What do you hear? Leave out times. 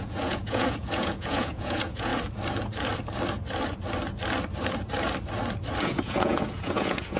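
Pocket chainsaw (a length of saw chain with a handle at each end) pulled back and forth through a dry log: the chain's cutters rasp through the wood in a quick, even rhythm of strokes.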